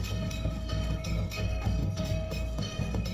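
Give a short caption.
Hindu temple aarti bells and drum clanging continuously in a rapid beat, with a steady ringing bell tone held over it.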